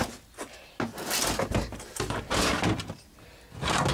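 Rummaging in a metal horse-feed bin: a string of sudden scrapes, rustles and knocks as the feed and bin are handled.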